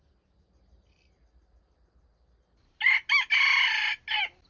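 Red junglefowl rooster crowing once, about three seconds in: two short notes, a long held note, then a short falling final note.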